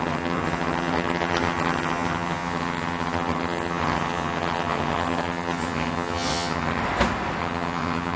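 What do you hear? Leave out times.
Street traffic.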